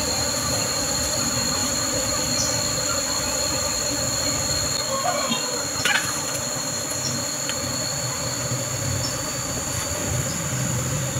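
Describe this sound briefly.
Insects calling steadily at two high pitches, a continuous drone.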